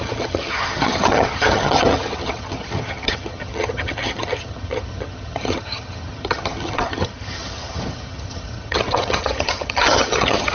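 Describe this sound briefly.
Paper and gift packaging rustling and crinkling as it is handled on a table.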